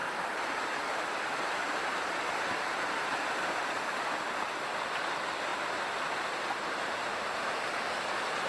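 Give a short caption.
Creek water cascading over rock ledges and a small tiered waterfall, a steady rushing hiss.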